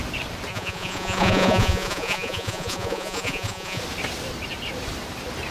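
Small birds chirping in the background, with a loud rush of noise lasting about half a second, about one and a half seconds in.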